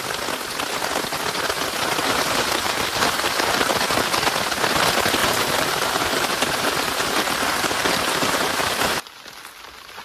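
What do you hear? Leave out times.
Steady rain falling.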